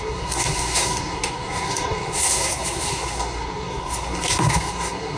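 Handling noise from unboxing a pair of canvas sneakers: light rustling and small clicks as a shoe is turned over and its shaped insert is pulled out. A single sharp knock just before four and a half seconds in stands out as the loudest sound.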